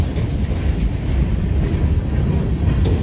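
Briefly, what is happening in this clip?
Freight train of covered hopper cars rolling past: a steady heavy rumble of wheels on rail, with high-pitched wheel squeal that comes and goes several times.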